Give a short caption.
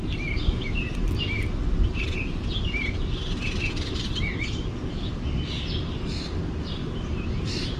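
Many small birds chirping and calling, short high chirps overlapping all through, over a steady low background rumble.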